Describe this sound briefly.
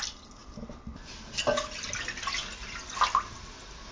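Water poured into a white ceramic nabe pot, splashing and gurgling as it fills, in two spells.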